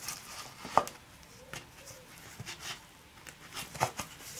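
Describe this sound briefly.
Socket ratchet wrench clicking in quick runs as nuts are run down on the air-filter base plate over the carburettor, with scattered knocks and clinks of tools and metal parts in between.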